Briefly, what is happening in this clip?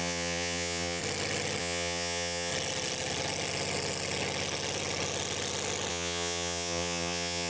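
Pickup truck's engine running steadily as the truck works through a deep mud bog, with a constant hiss over it.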